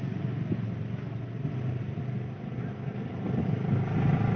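A motorcycle engine running nearby, growing louder near the end.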